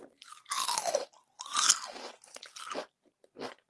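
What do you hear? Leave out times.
Crispy yam chips being bitten and chewed close to the microphone.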